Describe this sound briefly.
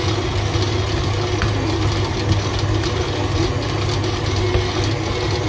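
KitchenAid Ultra Power Plus stand mixer running steadily, its motor humming as it kneads a sticky, buttery bread dough in the steel bowl.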